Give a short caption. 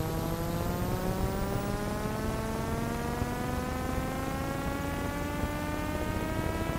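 A steady buzzy humming tone with many overtones, rising slowly and evenly in pitch, with a faint high whine rising alongside it.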